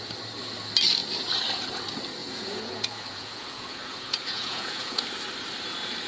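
Metal ladle stirring basmati rice into boiling biryani liquid in a metal pot: a steady hiss from the boiling pot, with a few sharp clinks of the ladle against the pot. The hiss cuts off suddenly near the end.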